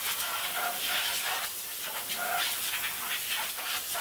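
Compressed-air blow gun blowing a steady hiss of air at the mill vise and jaws to clear metal chips. Faint whistling tones come and go in the hiss as the nozzle is moved.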